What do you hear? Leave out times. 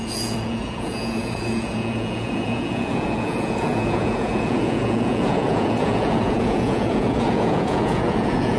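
R160A New York City subway train moving out along the platform and away, its cars rumbling on the track with a steady low hum. High steady wheel squeal comes and goes over the rumble.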